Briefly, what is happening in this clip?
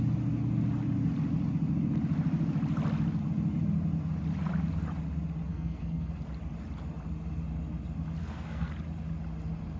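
Cabin cruiser's engine running as the boat passes on the river.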